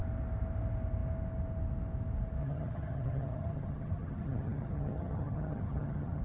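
Boeing 767-200 freighter's twin jet engines at takeoff power as it lifts off and climbs away: a steady deep roar, with a thin steady whine that stops about three and a half seconds in.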